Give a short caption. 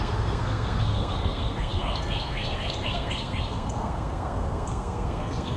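Several backyard songbirds singing and calling together, with repeated rapid trills and short high chips.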